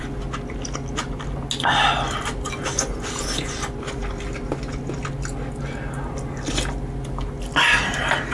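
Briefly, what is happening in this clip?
A person eating gopchang jeongol (beef intestine hot pot) close to the microphone.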